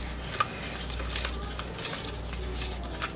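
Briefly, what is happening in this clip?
Light clicks and taps of plastic cups and a utensil being handled, a few scattered through, over a steady low hum.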